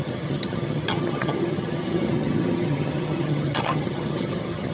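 Light clicks and taps from a felt-tip marker being handled and put down, the loudest a single sharp click just before four seconds in, over a steady low hum.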